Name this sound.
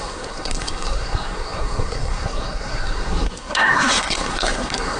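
cauldron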